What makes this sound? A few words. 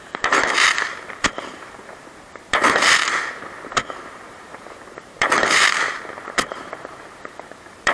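firework battery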